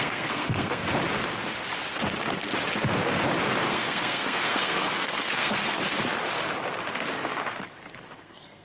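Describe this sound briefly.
A felled tree going over.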